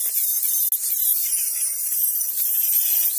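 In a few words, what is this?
hiss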